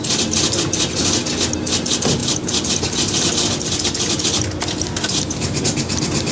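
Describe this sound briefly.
Manual typewriter keys striking the platen.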